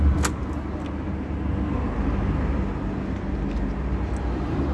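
2015 Ford Fiesta engine idling steadily, a sign that the newly programmed key has been accepted and the car starts. Two sharp clicks come in the first half-second, the second one the loudest sound.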